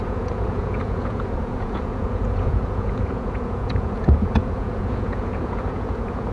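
Honeybees flying around hives and out over a flowering field-bean crop, a steady low hum of many bees at work during a nectar flow. One short louder sound comes about four and a half seconds in.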